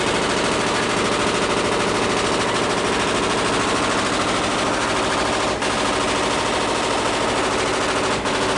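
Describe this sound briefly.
Loud machinery in a cricket bat workshop running steadily, a dense rattling machine noise with a constant hum that does not let up.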